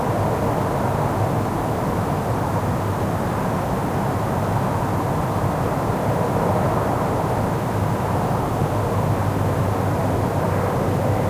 City skyline night wind - - Stereo Out
Field recording of city skyline at night.